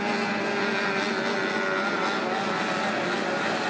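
Racing outboard motor of a tunnel-hull powerboat running at speed, a steady engine note that wavers slightly in pitch.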